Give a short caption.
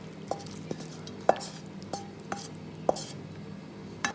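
Cooked chicken pie filling being scraped out of a stainless steel frying pan into a ceramic bowl.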